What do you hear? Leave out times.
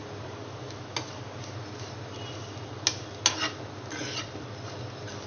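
Metal spatula stirring and scraping teasel gourd pieces frying in a nonstick pan, with a scatter of sharp clinks and scrapes against the pan.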